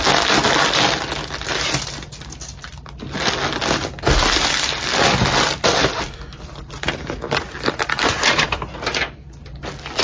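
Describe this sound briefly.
White plastic poly mailer bag crinkling and rustling in irregular bursts as it is handled, filled and pressed flat for shipping, with a few sharp knocks in between.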